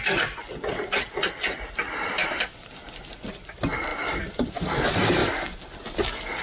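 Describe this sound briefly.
Irregular clicks and knocks.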